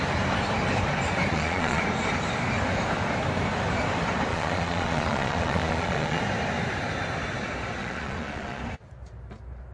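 Freight train of empty double-deck car-carrier wagons rolling past on the line, a loud, steady rumble and rattle of wheels on rail that eases off as the last wagons go by. About eight and a half seconds in it cuts off abruptly to a much quieter background.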